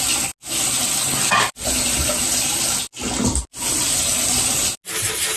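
Tap water running into a bathroom sink, heard in several short stretches that cut off and start again abruptly. A sharp clack sounds a little under one and a half seconds in, louder than the water.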